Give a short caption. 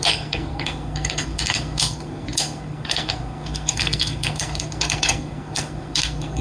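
A small precision screwdriver turning tiny machine screws through a caster and its metal spacers into an acrylic robot chassis. It makes a run of faint, irregular light clicks and ticks.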